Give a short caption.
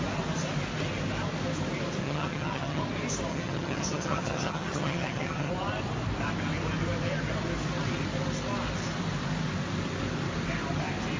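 A field of racing karts lapping together: a steady, mixed drone of many small kart engines inside an indoor arena, with crowd voices underneath.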